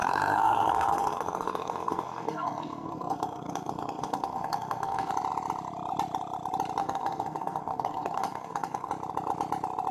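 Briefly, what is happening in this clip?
Stihl 070 two-stroke chainsaw.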